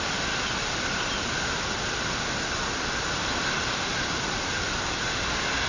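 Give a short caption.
Light rain falling steadily, an even hiss, with a continuous high-pitched insect trill over it.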